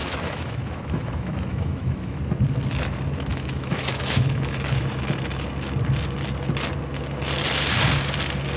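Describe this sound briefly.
Heavy rain beating on a moving car, heard from inside the cabin over the steady low rumble of the engine and tyres on a wet road, swelling louder a few times.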